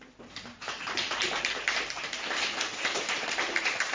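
A small group applauding in a small room: many hands clapping, starting about half a second in and quickly growing louder.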